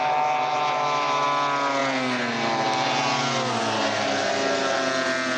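Several large radio-controlled WW2 warbird models flying past, their propeller engines running together as a mix of pitched tones that slide down and back up as the aircraft pass.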